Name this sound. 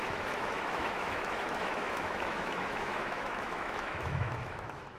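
applause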